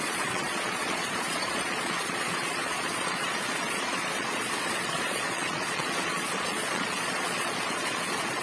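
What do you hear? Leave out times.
Small waterfall splashing steadily: thin streams of water falling onto rock and into a shallow pool, an even hiss and splash with little deep rumble.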